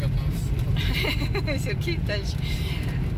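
Steady low rumble of engine and road noise inside the cabin of a moving car, with some indistinct speech partway through.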